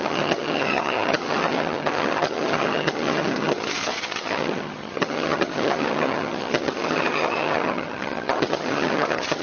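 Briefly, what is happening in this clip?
Consumer firework cakes firing a continuous volley of aerial shells: rapid, loud bangs with crackling bursts overhead, without a pause.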